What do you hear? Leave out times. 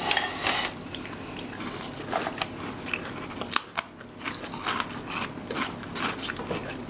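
Cutlery clinking and scraping against plates and bowls while people eat, in many small irregular clicks.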